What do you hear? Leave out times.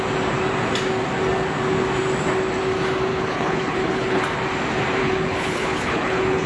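Car body assembly plant machinery running: a steady mechanical din with a constant hum and a few sharp clicks.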